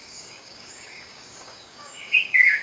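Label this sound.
birds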